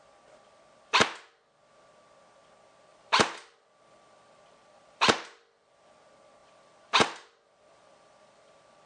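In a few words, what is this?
airsoft gun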